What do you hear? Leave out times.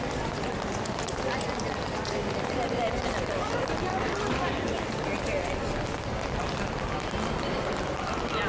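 Busy pedestrian street ambience: footsteps on wet paving and the chatter of passers-by, steady throughout.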